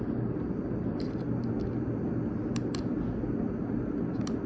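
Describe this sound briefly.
BBQ20 thumb keyboard, built from BlackBerry Classic (Q20) keys, clicking under thumb presses: scattered sharp clicks, several in quick pairs, over a steady low hum.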